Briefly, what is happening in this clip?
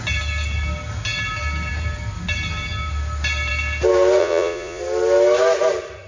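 Steam locomotive No. 70.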